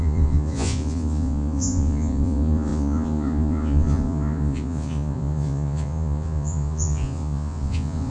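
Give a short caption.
Blue jay calling over a steady low hum, with scattered light clicks.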